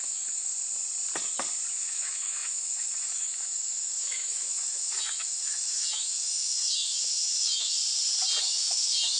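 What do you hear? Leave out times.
Outdoor insect chorus.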